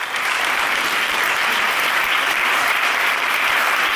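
Audience applauding, the clapping swelling over the first second and then holding steady.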